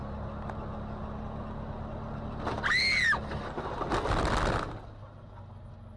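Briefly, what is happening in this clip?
Car engine and road noise heard from inside a moving car, changing abruptly between recordings.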